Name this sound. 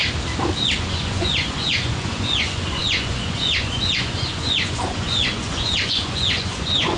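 chick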